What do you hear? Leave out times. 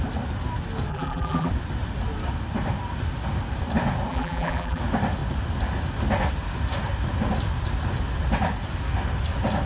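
Nankai electric commuter train running, heard from inside the driver's cab: a steady low rumble of wheels and running gear with many sharp clicks scattered through.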